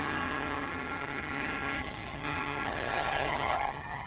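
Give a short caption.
A loud horn with several tones sounding together blares over a low engine rumble: a short blast.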